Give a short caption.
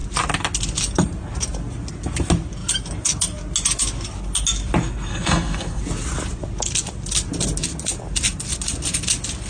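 Stainless steel parts of a ring-and-plate clamp clinking and clicking as they are handled and taken apart: rings, bolts and hex nuts knocking together and against a hard surface, with a few louder clanks and a short metal scrape.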